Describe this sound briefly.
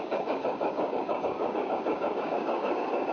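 Large-scale (G scale) model trains running on layout track: a steady, rapid clatter of wheels and motors.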